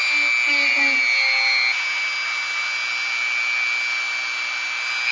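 Handheld rotary tool running at speed with a felt polishing bob: a steady high-pitched whine, as the bob is loaded with polishing compound and worked against a small metal pin. The whine shifts a little in tone about one and a half seconds in and again near the end.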